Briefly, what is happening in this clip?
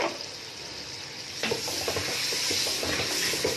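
Chicken and masala with freshly added onion-garlic-ginger paste sizzling in oil in a pressure cooker while a wooden spoon stirs it, knocking and scraping against the pot.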